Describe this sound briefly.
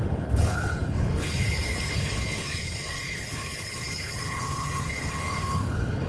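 CSX double-stack intermodal freight train rolling slowly past.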